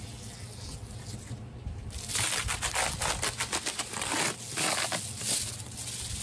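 Crinkling and crackling of a sheet of foil bubble-wrap insulation being pulled off the top of a beehive. A quick run of crackles starts about two seconds in and lasts about three seconds, over a steady low hum.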